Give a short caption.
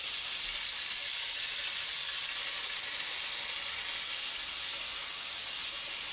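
Chicken strips deep-frying in hot vegetable oil in a Dutch oven, a steady sizzle.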